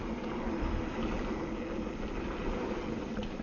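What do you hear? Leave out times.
Off-road motorcycle engine running and rising and falling with the throttle, heard from a helmet-mounted camera while riding a dirt trail.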